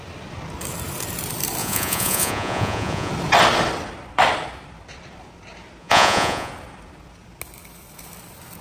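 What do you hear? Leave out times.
Three sharp metal clanks on steel work, each ringing away briefly. The first two come close together and the third.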